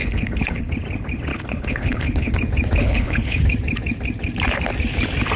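Water trickling and dripping from handfuls of freshwater snails lifted out of shallow muddy water, with the shells clicking against each other now and then, one sharp click about half a second in. A steady, rapid high-pitched chirping pulses in the background.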